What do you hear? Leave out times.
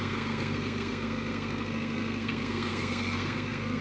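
Ford backhoe loader's diesel engine running steadily at an even speed while the backhoe digs out brush and stumps.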